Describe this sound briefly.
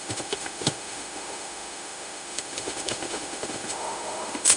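Pneumatic nail gun firing into a wooden cabinet, a string of sharp cracks.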